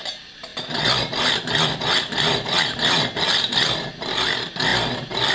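A serrated bread knife drawn back and forth through a handheld sharpener's two flexible steel honing rods: a rasping, chattering scrape as the rods ride up and down through the teeth, about two strokes a second.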